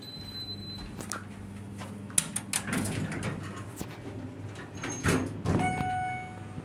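Schindler MT 300A hydraulic elevator car doors sliding shut with knocks and clicks, over a steady low hum. A short high beep sounds near the start, and a single ringing chime tone sounds about five and a half seconds in and dies away.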